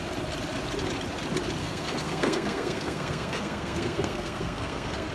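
Tractor engine running steadily while pulling a zero-till seed drill through crop stubble, with the drill clattering and a few sharp knocks.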